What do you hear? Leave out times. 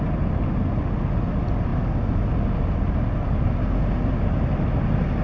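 Diesel engine of the inland cargo ship Eemspoort running steadily, a deep even rumble as the ship passes at low speed.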